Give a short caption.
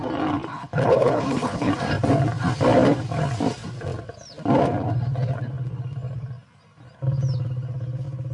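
Lionesses snarling and growling at each other, the aggressive snarls of a mother lioness warding off another pride female.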